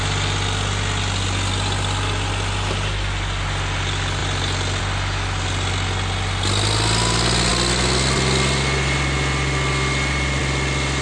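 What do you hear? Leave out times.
John Deere 5039 tractor's three-cylinder diesel engine running hard under heavy load, hauling a fully loaded soil trolley.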